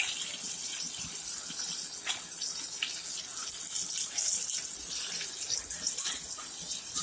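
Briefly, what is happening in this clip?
Hot oil sizzling and crackling steadily in a frying pan, with a few sharp clicks from serving utensils.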